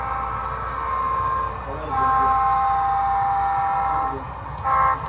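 HO-scale Santa Fe diesel locomotive's sound decoder sounding a multi-chime horn in the grade-crossing pattern. There are two long blasts, the second louder, then a short blast, and a final long blast starting right at the end.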